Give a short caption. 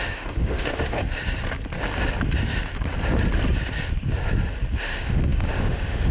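Mountain bike descending rocky dirt singletrack: tyres rolling over dirt and loose rock, with frequent sharp knocks and rattles as the bike hits rocks and drops.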